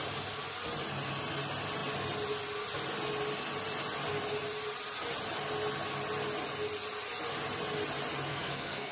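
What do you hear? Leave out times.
Electric drill running under load, boring into a door to fit a lock, its motor pitch wavering as it cuts.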